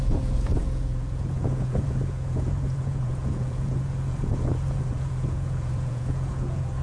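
Outboard motor of a small open boat running with a steady low hum under way, with wind buffeting the microphone.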